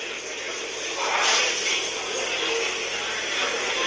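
Steady hiss of a mission-control audio feed between voice callouts, swelling briefly about one and a half seconds in.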